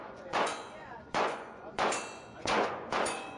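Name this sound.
pistol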